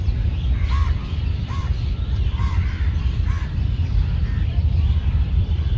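A crow cawing four times, about a second apart, starting about half a second in, over a steady low rumble.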